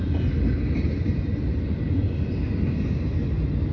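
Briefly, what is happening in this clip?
CSX intermodal train's double-stack container well cars rolling past: steel wheels on the rails make a steady, loud noise.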